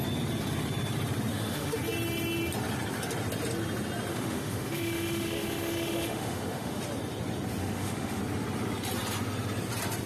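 Street traffic rumbling steadily, with a vehicle horn honking twice: briefly about one and a half seconds in, then for over a second about four and a half seconds in. A short clatter comes about eight and a half seconds in.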